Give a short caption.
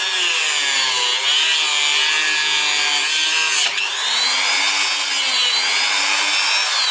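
Dremel rotary tool with a 409 cut-off wheel whining at steady high speed.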